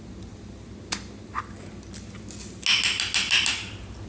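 Small plastic mouse-shaped container being twisted and pulled open: a few light clicks, then a quick run of about seven sharp plastic clicks about two and a half seconds in.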